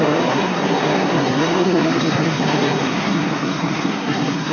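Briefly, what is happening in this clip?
Container freight train hauled by an ÖBB Taurus electric locomotive passing close by, its wagons running steadily over the rails.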